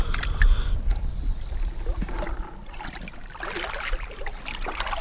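Shallow seawater splashing and sloshing as a crab is let go into it and feet wade through the shallows, over a steady low rumble, with a few sharp clicks in the first second.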